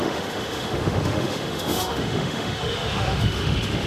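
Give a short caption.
Outdoor football-pitch ambience: a steady low rumble with faint, distant voices of players calling on the field.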